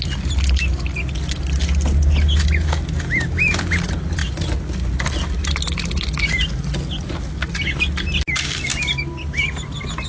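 Young chickens pecking grain feed on the ground, beaks tapping in quick irregular clicks, with short high peeping chirps repeated throughout.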